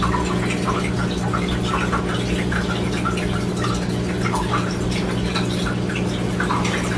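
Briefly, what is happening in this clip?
Water dripping irregularly, with short plinks, over a steady low hum.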